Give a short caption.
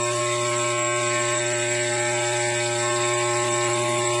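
Pneumatic air scribe buzzing steadily as its needle chips concretion rock away from a fossil crab's shell.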